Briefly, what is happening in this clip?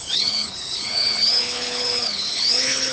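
Radio-controlled Yak-55M aerobatic model plane's motor and propeller whining past in flight, the pitch rising and falling again and again with throttle changes.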